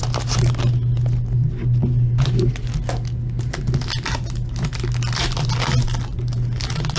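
Foil wrappers of 2015-16 Upper Deck AHL hockey card packs being torn open and crinkled by hand. The crackles come irregularly, the sharpest about two-thirds of the way through and again near the end, over a steady low hum.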